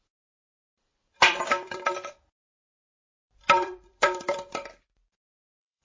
Wood Falling - 4 Drops
Me dropping a wooden batten on my driveway at various heights. I did it around 21:30 so there would be no traffic or bird noises etc. Nice clean sound.
If not, that's fine 😊
The more the merrier. Thanks